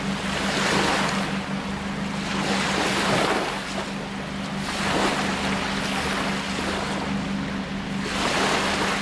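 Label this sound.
waves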